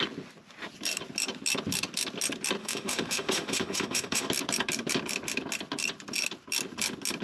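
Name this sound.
ratchet wrench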